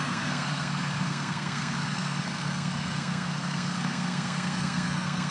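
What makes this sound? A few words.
tractor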